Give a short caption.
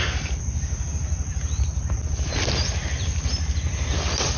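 Komodo dragons tearing at a goat carcass: scattered rustles and crunches of dry leaves and twigs as the carcass is tugged.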